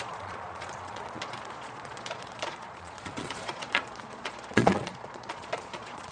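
Wooden vertical post of a log house's window casing box being worked out of the opening: scattered wooden knocks and clicks, the loudest a sharp knock about four and a half seconds in, over a steady hiss.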